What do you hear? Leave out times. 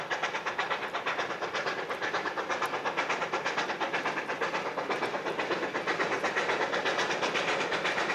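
Sierra Railway No. 28, a Baldwin 2-8-0 steam locomotive, working hard with a fast, steady exhaust beat, growing louder as it approaches.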